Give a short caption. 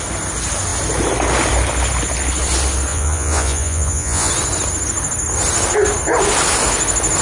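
Insects trilling steadily in high, even tones.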